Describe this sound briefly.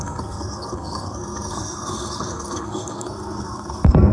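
Muffled low rumble of an aqua treadmill's belt and churning water, recorded underwater.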